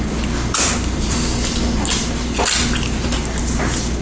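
A man eating a handful of rice and beans by hand, chewing with his mouth open: wet mouth and lip-smacking sounds, with two sharper smacks about a second in and just past halfway.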